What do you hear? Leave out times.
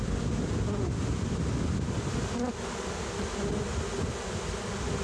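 Honeybee swarm buzzing steadily as it moves into a wooden box, with many bees fanning their wings at the entrance to call in the rest of the swarm.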